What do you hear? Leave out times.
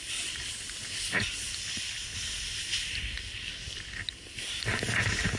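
Powsurf board sliding through fresh powder snow, a steady hiss of snow under the board.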